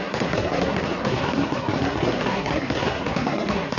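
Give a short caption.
A traca, a long chain of firecrackers strung along a street, going off as a rapid, unbroken string of loud bangs.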